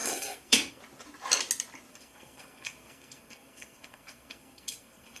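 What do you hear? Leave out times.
Close-up eating sounds.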